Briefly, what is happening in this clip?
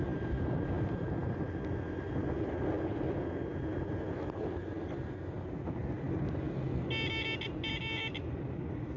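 Steady engine, road and wind noise of a small motor vehicle riding along a road.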